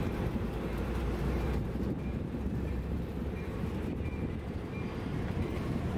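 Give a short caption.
Bilevel passenger rail cars rolling past and pulling away: a steady rumble of wheels on track and moving cars.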